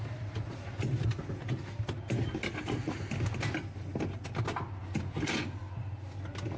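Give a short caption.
Irregular clicks, knocks and rattles of a hand working inside the plastic body of a semi-automatic washing machine, unhooking the drain-valve spring. A steady low hum runs underneath.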